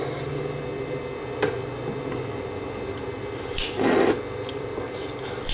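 A hand lighter struck twice, two sharp clicks about two seconds apart, the first followed by a short hiss, over a low steady hum.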